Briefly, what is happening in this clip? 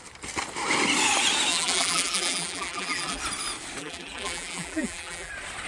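Traxxas Stampede XL-5 RC monster truck's brushed electric motor whining, its pitch sweeping up and down as the throttle is worked, over the noise of the tyres on dirt and gravel.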